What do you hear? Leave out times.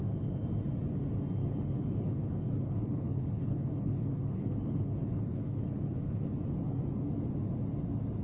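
Pilatus PC-12's single turboprop engine at takeoff power, heard inside the cabin: a steady, loud drone with a low hum, through the takeoff roll and climb-out.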